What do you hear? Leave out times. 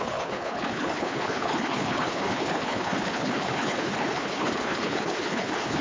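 McCormick-Deering grain binder running through barley.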